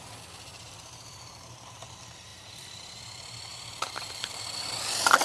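Tamiya T3-01 Dancing Rider RC trike driving on asphalt: its small electric 370 motor and gears whine, faint while the trike is far off, then growing louder with tyre noise and a few sharp clicks over the last two seconds as it comes close.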